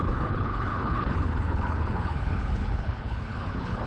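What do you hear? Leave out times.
Yamaha XTZ 250 single-cylinder motorcycle being ridden, its engine running under way with wind rushing over the helmet camera's microphone.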